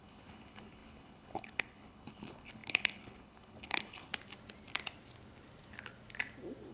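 A puppy chewing and crunching her food: a run of irregular sharp crunches, starting about one and a half seconds in, the loudest about two and a half seconds in.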